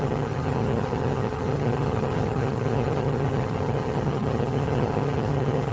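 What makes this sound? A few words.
outboard motor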